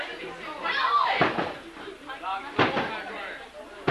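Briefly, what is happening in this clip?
Wrestling crowd shouting and chattering.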